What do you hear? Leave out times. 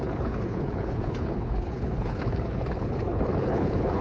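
Stampeding herd of bison: the dense, steady rumble of many hooves.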